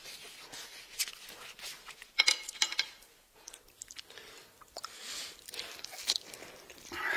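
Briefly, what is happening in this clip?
A person eating: chewing and biting into food, ending with a bite into a fried chicken leg.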